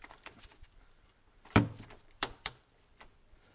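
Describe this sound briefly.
Metal clicks and knocks of a 7/8-inch socket on an extension being worked against the spin-on oil filter.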